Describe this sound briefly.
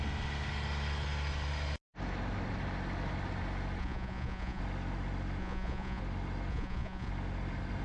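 Kubota BX2200 compact tractor's three-cylinder diesel engine running steadily.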